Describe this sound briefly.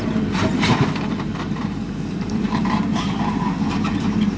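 Hidromek backhoe loader's diesel engine running under load as the rear backhoe digs, its note swelling and easing with each stroke of the arm, with frequent knocks and clatter from the bucket and soil.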